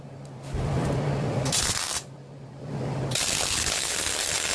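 MIG welder laying short welds on a steel floor pan: two bursts of steady crackling sizzle, the first about a second and a half long, the second about two seconds, each with a low hum under it.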